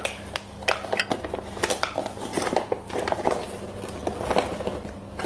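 Flour being scooped from a bag with a metal measuring cup: the bag rustles and the cup clinks and taps against the rim of a glass mixing bowl, in many short irregular clicks and rustles.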